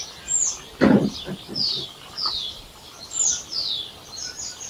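Small birds chirping in a series of short, high, falling notes, roughly two a second. A brief, louder low sound comes about a second in.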